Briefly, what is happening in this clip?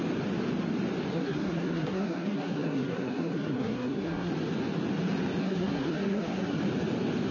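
Steam train passing.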